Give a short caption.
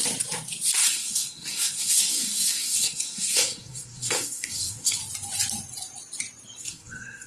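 Paper rustling and tearing as small torn pieces of paper are handled and pressed down by fingers onto a glued sheet.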